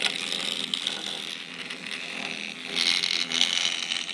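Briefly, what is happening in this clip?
Small electric motor running with a steady buzzing, rattling mechanical whir.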